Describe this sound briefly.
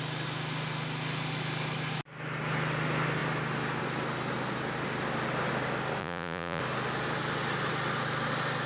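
KD 820 Pro mini rice mill running steadily, its motor giving a constant hum under the rush of the milling and separating works.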